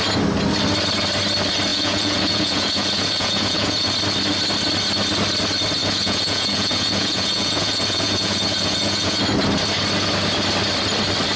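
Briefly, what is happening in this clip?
Excavator running with an ALLU DH 3-12 screening crusher bucket's hydraulically driven TS32 drums turning as they crush and screen industrial waste. A steady high-pitched whine sits over the engine, with a couple of brief knocks along the way.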